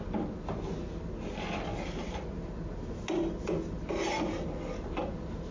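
A ramrod scraping and sliding inside a PVC pipe barrel as it shoves a potato plug down, with a handful of sharp knocks against the pipe. The loudest knock comes about three seconds in, and there are two stretches of rasping rub.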